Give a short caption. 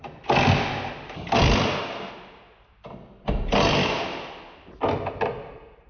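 Cordless impact wrench run in about five short bursts, each trailing off, undoing fasteners in a BMW E46 engine bay during engine removal.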